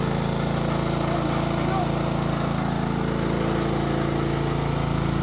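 Small Honda petrol engine of a portable water pump running steadily at a constant speed while it pumps water out of the ditch.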